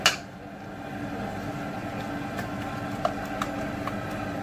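Wire whisk stirring a soft ricotta mixture in a stainless steel bowl: one sharp metal knock about a quarter second in, then a few light clicks of the whisk against the bowl, over a steady low hum.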